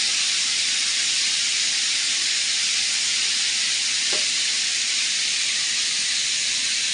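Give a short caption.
Chopped bacon frying in a hot skillet on medium-high: a steady, even sizzle.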